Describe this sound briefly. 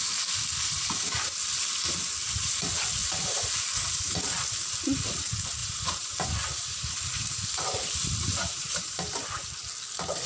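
Beef and fried potato wedges sizzling in a nonstick wok while a spatula stirs and turns them, clicking and scraping against the pan.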